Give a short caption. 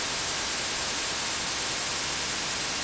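A single steady, high-pitched 10565 Hz sine-wave test tone, held unchanged, as used for testing speakers or shaking water and dust out of them.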